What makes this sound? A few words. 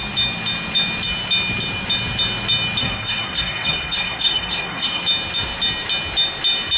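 crossing bell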